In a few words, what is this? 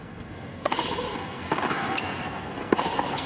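tennis ball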